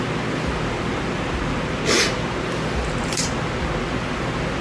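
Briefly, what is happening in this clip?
Hair-cutting scissors snipping through long hair.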